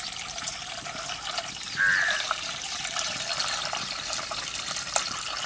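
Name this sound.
liquid pouring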